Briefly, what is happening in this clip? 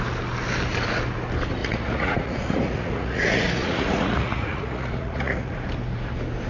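Ice skates gliding and scraping across rink ice.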